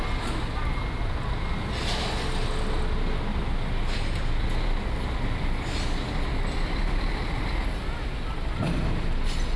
Ln., Wufeng Rd., Banqiao Dist., New Taipei City - Sound from construction site
Sound from construction site, Traffic Sound